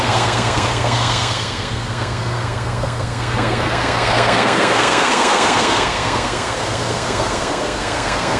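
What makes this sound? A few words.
ocean waves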